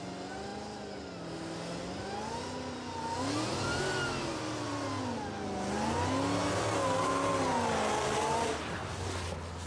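Supercharged 426 V8 of a Dodge Charger, fitted with a Demon blower, revving hard as the car accelerates. The engine note rises and falls twice, louder on the second surge, and drops away sharply near the end.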